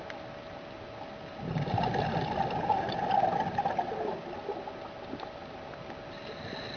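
Scuba diver's exhaled bubbles gurgling out of the regulator for about two and a half seconds, starting about two seconds in, over a steady hum heard through the water.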